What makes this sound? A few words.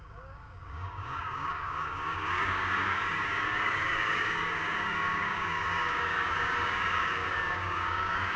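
snowmobile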